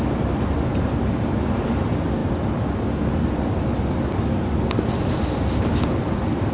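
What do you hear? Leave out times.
Steady drone of an express coach cruising at highway speed, heard inside the passenger cabin: engine and tyre-on-road noise.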